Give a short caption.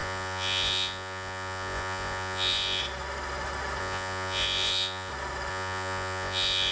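Surface grinder running.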